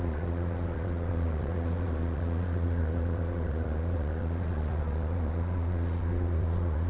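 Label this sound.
ship engine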